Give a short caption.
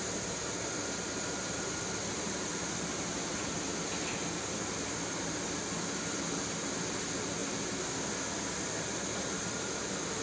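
High-speed double-twist wire bunching machines running: a loud, steady mechanical noise with a strong high hiss, unchanging throughout.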